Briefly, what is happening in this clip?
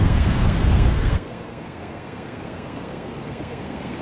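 Ocean surf breaking over rocks, with wind buffeting the microphone into a heavy low rumble.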